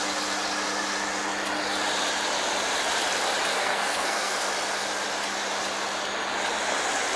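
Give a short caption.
Ryobi 1800 PSI electric pressure washer running and spraying soap foam through an MJJC Foam Cannon Pro. A steady motor hum lies under the loud, even hiss of the foam spray, starting at once and holding steady.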